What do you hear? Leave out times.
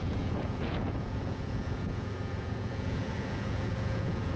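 Freight train rolling past: a steady low rumble of diesel locomotives and cars.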